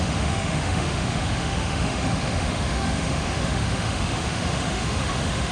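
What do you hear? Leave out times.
Steady, unbroken roar of Niagara Falls' rushing water, heaviest in the low rumble.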